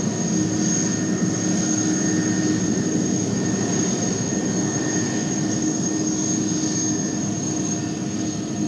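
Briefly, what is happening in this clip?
Airbus A330 jet engines running with a steady whine over a broad rush of noise, slowly growing fainter as the airliner moves away.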